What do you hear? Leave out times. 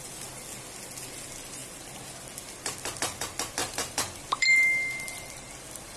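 Fried rice sizzling steadily in a pan as it is stirred.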